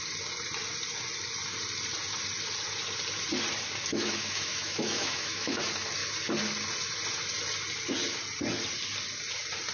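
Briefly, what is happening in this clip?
A creamy chicken masala sizzling steadily in a nonstick frying pan.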